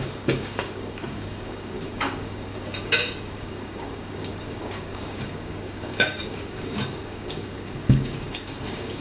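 Cutlery clinking and scraping on plates during a meal: a knife and forks cutting and picking up food, with a sharp clink every second or so and a quick run of clicks near the end.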